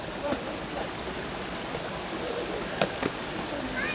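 Steady rushing hiss of Lower Yosemite Fall's falling water. Faint voices come and go, and there is a single sharp click about three seconds in.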